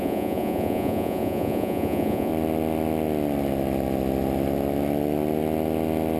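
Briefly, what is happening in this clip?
Powered paraglider trike engine running steadily in flight.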